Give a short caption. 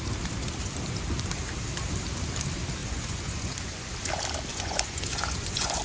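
Wood fire burning under a pot of rice in water, with a steady low rumble, liquid pouring and bubbling sounds, and scattered small crackles.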